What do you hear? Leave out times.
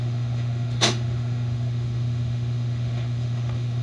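A dog nosing a plastic Puppod treat toy on carpet.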